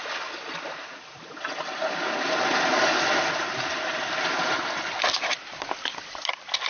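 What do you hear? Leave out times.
A boat on the water.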